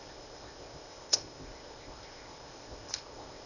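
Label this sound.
computer mouse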